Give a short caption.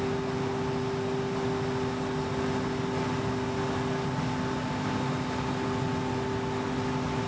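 Steady drone of distillery plant machinery: an even mechanical rush with a few constant humming tones.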